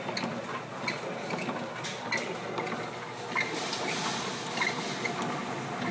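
Noise on a container ship's bridge in heavy storm seas: a steady rumble of wind and sea with irregular clicking and rattling, about once or twice a second, as the bow plunges through the waves.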